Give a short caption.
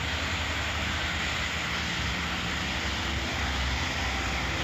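Steady road traffic on a wet, snowy road: tyre noise and engines.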